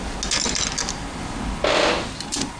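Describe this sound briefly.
Small metallic clicks and clinks from a steel watch bezel and its crystal being handled on a work surface and pressed onto the watch case, in a few short clusters with a brief rub before the last click.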